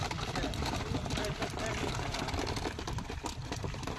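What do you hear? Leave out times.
Many fish thrashing and splashing in shallow water crowded inside a drawn seine net, a dense run of quick slaps and splashes, over a steady low rumble.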